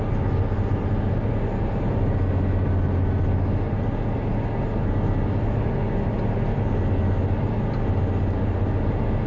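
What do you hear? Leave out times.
Challenger MT975 articulated tractor's engine running steadily under heavy load while pulling a deep ripper through the ground, a constant deep drone.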